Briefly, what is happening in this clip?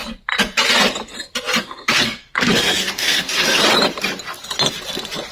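Hollow clay bricks clinking and knocking as they are set down and laid in a line of mortar, in irregular bursts of sharp clinks, some of them ringing briefly.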